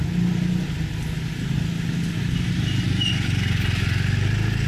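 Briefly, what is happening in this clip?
A car engine running close by, a low steady drone.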